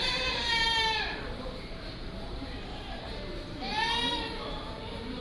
Home Plus, Gimhae-si - Crying children
At the mall, Crying children